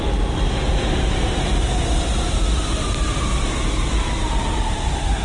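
New York City subway train running through a station, a steady loud rumble with a faint whine that falls slowly in pitch through the second half.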